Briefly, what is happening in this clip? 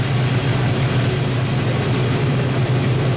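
M62-type diesel locomotive's engine running steadily with a deep, even drone, heard from the driver's cab while hauling a loaded train of tank wagons, with rumbling running and track noise underneath.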